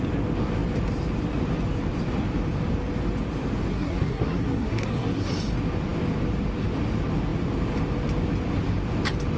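Steady roar inside the passenger cabin of an Airbus A320 on final approach, jet engines and rushing airflow, with a steady hum running through it.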